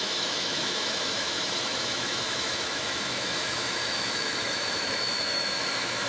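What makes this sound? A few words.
steam locomotive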